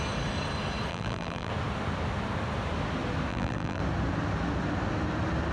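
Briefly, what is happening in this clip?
PKP Intercity ED250 Pendolino electric train rolling slowly into the platform, a steady rumble growing louder as it nears.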